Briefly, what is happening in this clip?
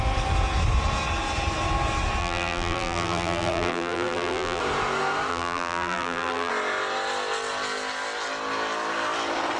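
Several 100cc two-stroke Leopard kart engines racing, their overlapping notes rising and falling as the karts accelerate and back off through the corners.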